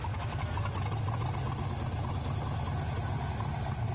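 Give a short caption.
Rover V8 engine swapped into a 1978 MGB running steadily just after its first start, on newly fitted ignition points whose dwell has not yet been set.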